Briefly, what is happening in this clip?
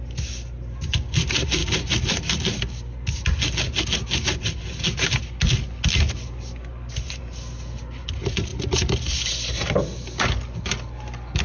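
Wax crayon rubbed sideways over paper laid on a texture plate, in rapid back-and-forth scribbling strokes.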